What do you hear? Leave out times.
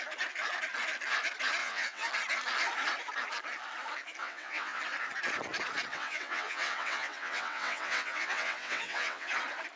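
A large flock of ducks, white domestic ducks and mallards, quacking without a break, many calls overlapping at once.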